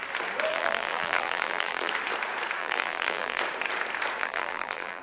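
Church congregation applauding, a dense patter of many hands clapping that fades away near the end.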